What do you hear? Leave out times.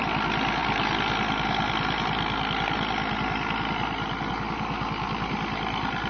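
Massey Ferguson 185 diesel tractor engine running steadily under load while pulling a rotavator through dry field soil, with a fast even beat.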